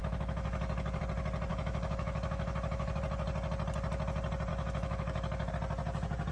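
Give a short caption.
Fishing boat's engine running steadily under way.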